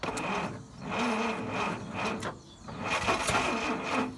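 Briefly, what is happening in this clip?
Dodge D300 truck engine being cranked over by its starter motor in several bursts.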